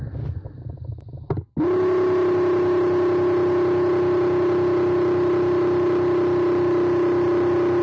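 Graco X-Force HD handheld airless paint sprayer's motor and piston pump running at a steady high pitch with a fast even pulsing while spraying paint. It starts abruptly about two seconds in, after a short low rumble.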